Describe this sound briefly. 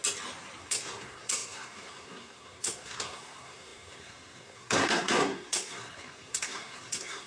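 Flat metal spatula scraping and clanking against a metal kadai as chicken and onions are stirred, over a steady sizzle of frying.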